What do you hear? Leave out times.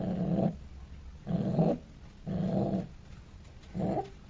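Long-haired cats mating.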